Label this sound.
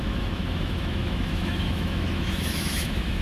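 car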